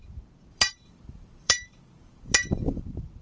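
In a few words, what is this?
hammer on drill rod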